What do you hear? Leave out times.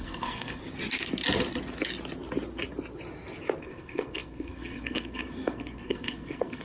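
A person biting into and chewing a sprinkle-covered frosted doughnut close to the microphone: faint, steady mouth clicks and chewing, with a few louder bites at intervals.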